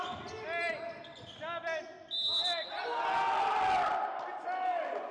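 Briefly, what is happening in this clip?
A basketball being dribbled on a hardwood gym floor, with players' voices in the gym.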